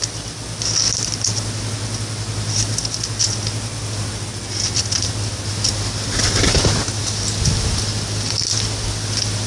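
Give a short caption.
Western jackdaw pecking at seed and peanuts on paving stones: scattered sharp beak taps.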